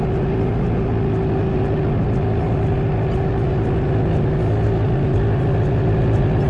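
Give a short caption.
Woodland Mills HM126 portable bandsaw mill running at full throttle: the engine gives a steady loud drone and the spinning band blade a steady whine, as the sawhead advances into a southern yellow pine log.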